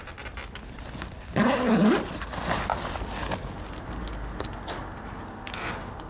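A short low voice-like groan about one and a half seconds in, then rustling and light clicks as a golf ball is taken out of a fabric golf bag.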